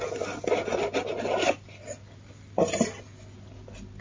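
Fingers rubbing and scraping across a white cardboard box for about a second, then one sharp tap on the box near the middle.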